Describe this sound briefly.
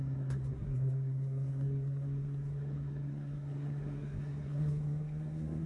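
Hyundai Tiburon's V6 engine running under way, heard from inside the cabin.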